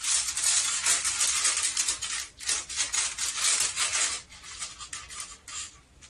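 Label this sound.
aluminium foil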